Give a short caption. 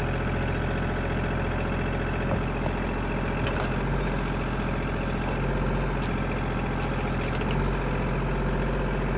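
Tractor engine running at a steady speed, with no rise or fall in pitch and a few faint clicks over it.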